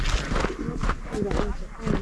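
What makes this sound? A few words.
footsteps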